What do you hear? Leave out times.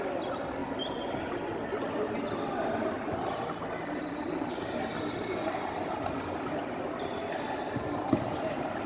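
Indoor sports hall din: distant voices echoing, with short high squeaks of sports shoes on the wooden court floor and a few sharp knocks.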